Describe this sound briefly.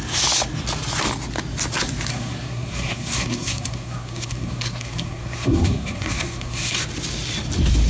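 Handling noise of a vinyl LP's cardboard sleeve and paper booklet.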